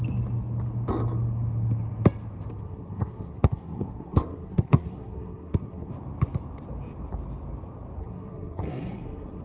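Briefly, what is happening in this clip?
A basketball bouncing on a hard court, a string of sharp, irregularly spaced bounces.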